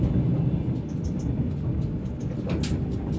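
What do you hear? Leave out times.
Passenger train running along the track, heard from inside the carriage.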